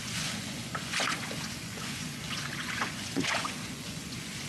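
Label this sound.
water splashing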